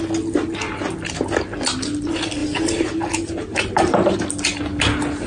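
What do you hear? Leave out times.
Close-miked eating sounds of people eating rice and mutton curry by hand: chewing, wet smacking and crunchy bites. Many short sharp clicks come at irregular moments.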